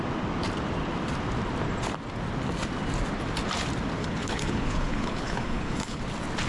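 Dry branches crackling and knocking as they are carried and laid onto a pile of firewood. Scattered sharp snaps and clicks come more often in the second half, over a steady rushing background noise.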